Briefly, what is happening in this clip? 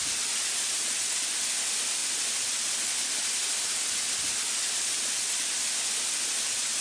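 Waterfall rushing.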